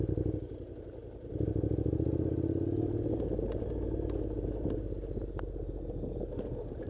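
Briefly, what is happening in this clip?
Honda NC700's parallel-twin engine running at low revs as the motorcycle rides over a rocky logging track, with stones and the bike clattering.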